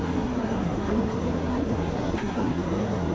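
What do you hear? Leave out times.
Hankai Tramway streetcar standing still, heard from inside the driver's cab: a steady low hum from the tram's onboard equipment, with light street noise.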